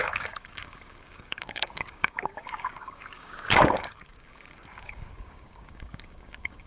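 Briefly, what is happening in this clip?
Shallow water washing over sand right at the microphone, trickling and gurgling.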